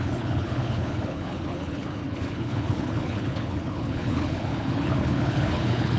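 A vehicle's engine running steadily, heard from inside the passenger compartment as an even low drone.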